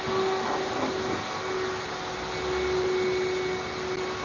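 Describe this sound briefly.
Vacuum cleaner running steadily with a constant whine.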